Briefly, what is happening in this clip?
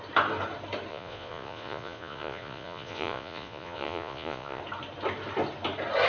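Mashed boiled tapioca being tipped and spooned into a pot of chicken curry, with soft wet plops and squelches.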